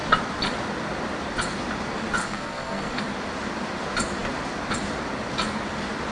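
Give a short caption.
Brass thurible swung on its chains to incense the Gospel book.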